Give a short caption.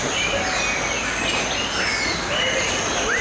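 Birds chirping and calling in short, repeated notes over a steady background hiss, with a constant thin high-pitched tone underneath.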